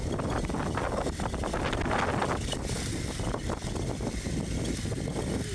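Steady low rumble of a moving road vehicle, engine and road noise together, with wind buffeting the microphone.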